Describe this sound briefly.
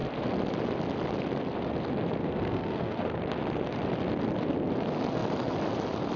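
Steady rush of wind buffeting a camera microphone, from the airflow of a tandem paraglider in flight.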